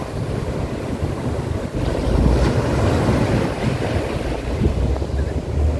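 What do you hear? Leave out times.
Ocean surf breaking on the beach under heavy wind buffeting the microphone.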